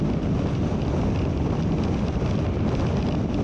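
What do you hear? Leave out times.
Steady tyre and wind noise of a car driving at speed on a highway.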